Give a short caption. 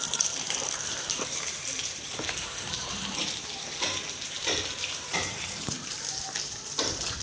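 Steady rain falling, with a dense, irregular crackle of drops hitting wet ground and puddles.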